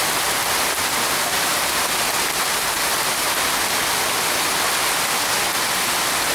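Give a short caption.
Steady, even rainfall hissing.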